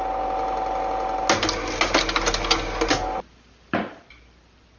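A steady mechanical hum with a run of sharp, uneven clicks over it, cutting off abruptly about three and a half seconds in. A short soft knock follows, a drinking glass being set down on a table.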